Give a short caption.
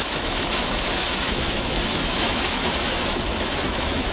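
Strong straight-line thunderstorm winds and heavy driving rain: a loud, steady rush of wind and rain with wind buffeting the microphone.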